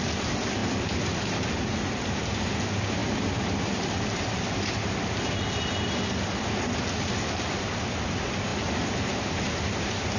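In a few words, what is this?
rain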